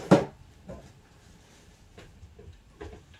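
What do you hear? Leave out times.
Things being handled and moved while tidying up.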